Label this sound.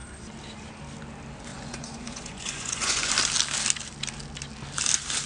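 banana leaf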